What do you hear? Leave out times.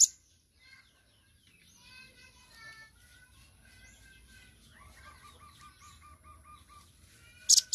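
Caged velvet-fronted nuthatch singing.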